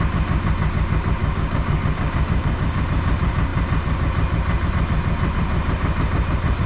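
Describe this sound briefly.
A fishing boat's engine running steadily, with a fast even beat and no change in speed throughout.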